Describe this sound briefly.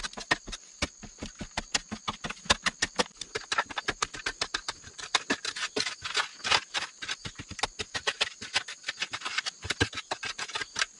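A hammer striking a chisel into a hard-packed earth wall in a quick, steady series of knocks.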